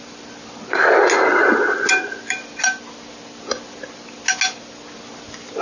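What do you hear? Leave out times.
Somen noodles slid from a glass dish into a large glass bowl of cold mulhoe broth and stirred in with chopsticks: soft wet swishing in a few stretches.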